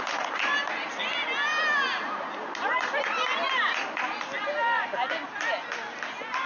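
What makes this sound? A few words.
crowd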